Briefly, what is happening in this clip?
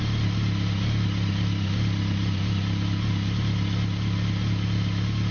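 BMW K1200 GT's inline-four engine running on a workshop lift.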